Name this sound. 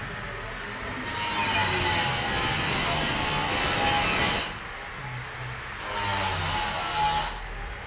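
gypsum carving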